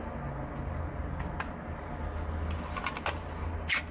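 Clicks of a Glock 18 replica pistol lighter being handled: a few faint clicks, then two sharp, loud clicks a quarter second apart near the end.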